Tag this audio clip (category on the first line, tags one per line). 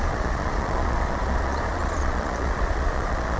Soundscapes > Nature
alice-holt-forest
meadow
natural-soundscape
nature